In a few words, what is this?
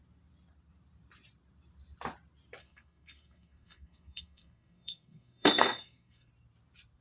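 metal clinks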